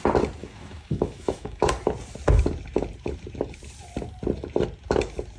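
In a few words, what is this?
knocking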